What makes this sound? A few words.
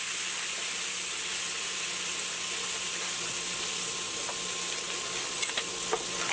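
boiling water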